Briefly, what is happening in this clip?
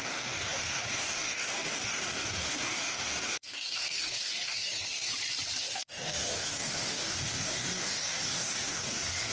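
Steady rush of a waterfall, broken by four brief dropouts.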